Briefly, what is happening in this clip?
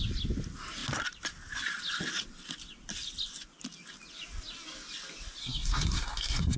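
Hands kneading a large lump of wheat dough in a metal basin: dull pressing and slapping in uneven bursts with small clicks.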